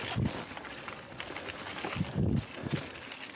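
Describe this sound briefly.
Mountain bike rolling along a dirt single-track trail: tyre and trail noise with scattered clicks and rattles, and a few dull thumps as it goes over bumps.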